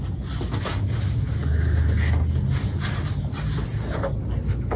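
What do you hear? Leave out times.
Rustling and light clicks of a cross-stitch piece in a white plastic stitching frame being handled and set down, over a low steady rumble.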